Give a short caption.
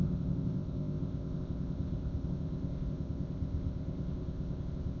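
Jet airliner heard from inside the cabin beside the wing.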